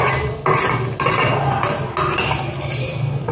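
Metal spoon scraping and clinking against a blue-rimmed enamel plate while food is scooped up, about five short scrapes in quick succession, then one more near the end.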